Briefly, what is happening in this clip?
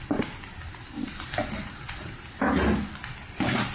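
A wooden spatula stirring freshly added grated coconut into sautéed shallots and chillies in a clay pot, scraping repeatedly against the earthenware, with the mix frying faintly on the heat.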